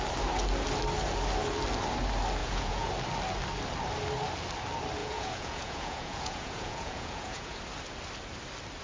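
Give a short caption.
Film ambience: a steady noisy wash with a low rumble and faint pulsing tones, fading out gradually.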